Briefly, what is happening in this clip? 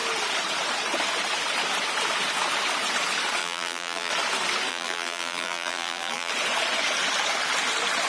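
Small, shallow forest stream running over rocks, a steady rush of flowing water.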